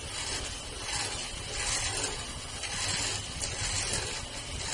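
Electric hand mixer running steadily, its twin beaters whisking softened butter in a steel bowl to make it smooth.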